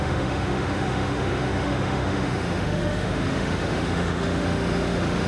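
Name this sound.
engine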